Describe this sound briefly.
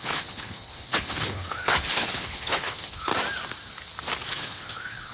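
Loud, steady, high-pitched insect drone in dry forest.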